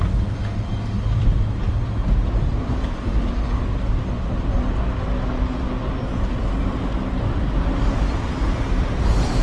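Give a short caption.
Low rumble of wind and road noise from a camera riding on a moving bicycle.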